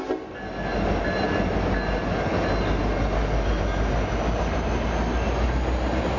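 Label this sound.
freight train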